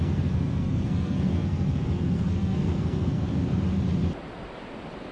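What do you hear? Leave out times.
Heavy low rumble of a train crossing the railway bridge overhead.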